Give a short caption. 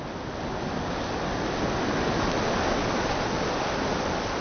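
Electric motor of a hotliner model plane running with a steady whine over the rush of airflow on the onboard microphone.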